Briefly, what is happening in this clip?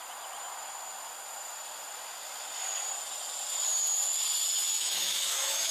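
Gaui 330X-S quadcopter's electric motors and propellers buzzing as it flies close past.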